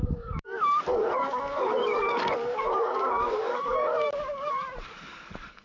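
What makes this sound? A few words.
hound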